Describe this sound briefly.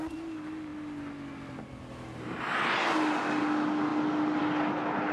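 Nissan GT-R's twin-turbo V6 running at a steady pitch.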